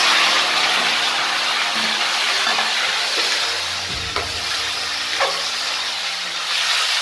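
Raw mango pieces sizzling in hot oil in an aluminium kadhai. The sizzle starts sharply as they go into the oil, then carries on steadily while a metal spoon stirs them, clinking against the pan a few times.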